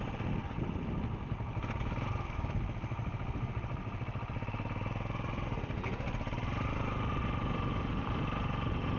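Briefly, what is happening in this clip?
Motorcycle engine running steadily while ridden.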